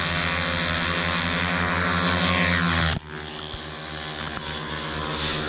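Yamaha Mio racing scooter engines running flat out in a drag race, a loud steady high-revving drone. About two and a half seconds in it cuts abruptly to a quieter, more distant engine drone that slowly rises in pitch.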